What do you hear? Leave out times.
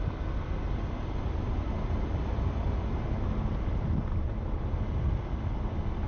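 A car driving along a paved road: a steady low rumble of engine and tyres, with wind buffeting the microphone.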